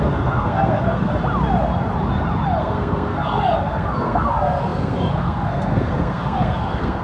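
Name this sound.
siren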